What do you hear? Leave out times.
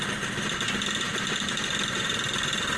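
Scooter engines running at low speed in a slow procession, with several scooters and motorbikes around. The revs rise and fall a few times.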